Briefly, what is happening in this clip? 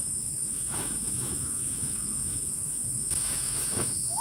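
Forest ambience.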